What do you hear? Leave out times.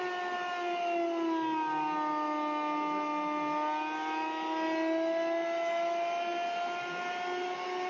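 Electric blender motor (Multifunction Blender Robots MBR-002) running unloaded with no jar fitted, giving a loud, steady high whine.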